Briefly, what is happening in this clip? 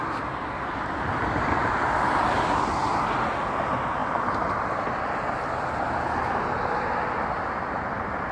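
Road traffic passing.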